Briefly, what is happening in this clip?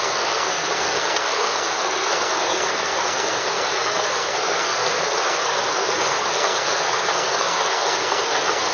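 Steady rushing of a stream running over rocks.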